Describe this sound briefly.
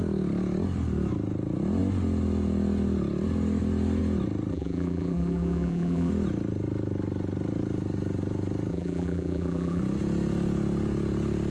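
Honda CRF250R dirt bike's single-cylinder four-stroke engine running under way, its note dipping and climbing back up several times as the throttle and gears change.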